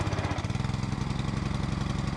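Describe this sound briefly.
Troy-Bilt pressure washer's Honda petrol engine running steadily.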